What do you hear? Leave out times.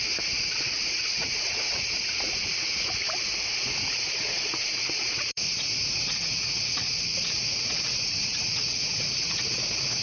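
Cicadas singing in a steady, shrill chorus.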